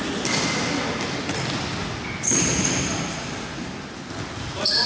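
Futsal ball being kicked and bouncing on a wooden gym floor, with several short, high sneaker squeaks on the boards, in a large reverberant hall.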